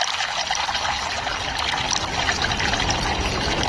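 Shallow river water running and trickling over a riffle around a kayak, a steady hiss of many small splashes.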